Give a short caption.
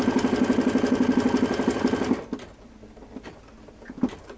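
Home sewing machine stitching free-motion embroidery, its motor humming steadily under dense rapid needle strokes.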